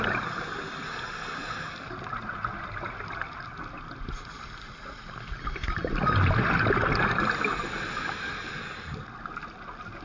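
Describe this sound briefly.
Scuba diver's exhaled bubbles rushing from the regulator, heard underwater.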